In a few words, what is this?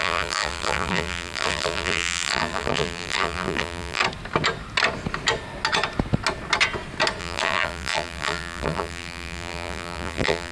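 ratchet wrench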